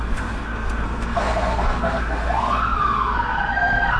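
Fire engine siren on an emergency run. A rapidly pulsing tone starts about a second in and returns near the end, and between them come long wails rising and falling in pitch, all over a steady low engine rumble.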